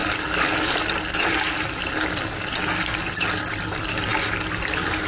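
Thick mutton stew bubbling and sputtering in an aluminium pressure-cooker pot as it is fried down and stirred with a ladle, with many small irregular pops over a steady hiss.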